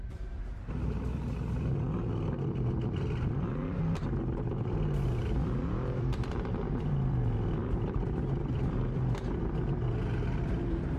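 BMW M8 prototype's twin-turbo V8 revving through its quad exhaust. It gets louder about half a second in, then the revs climb and drop several times, with a few sharp cracks.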